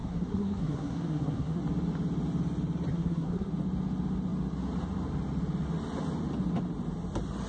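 Car engine running while driving, heard from inside the cabin: a steady low drone with road noise.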